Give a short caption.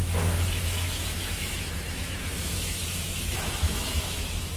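City street traffic.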